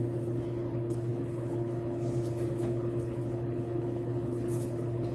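Steady low hum of a small motor, holding one constant tone without change, with faint soft rustles over it.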